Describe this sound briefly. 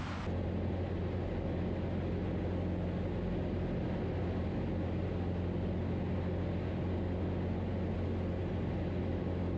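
Zenith CH 750 Cruzer's engine and propeller droning steadily in cruise flight.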